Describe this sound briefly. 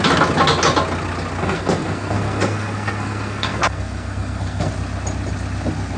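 JCB 3DX backhoe loader's diesel engine running steadily as the machine drives, its engine speed stepping up and down several times.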